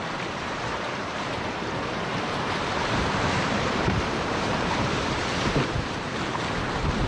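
Whitewater rapids rushing around a canoe as it drops into a shallow, rocky rapid. The rush grows louder as the boat enters the white water, and there is one brief sharp splash about three and a half seconds in.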